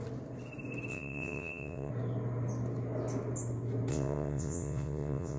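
Hands handling and tying a Philodendron Paraiso stem to a coir moss pole, with faint rustles and clicks, over a steady low hum. A steady high whistle sounds about a second in for just over a second, then several short high chirps follow.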